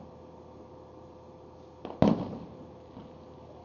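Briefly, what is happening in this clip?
Aerial firework shells bursting.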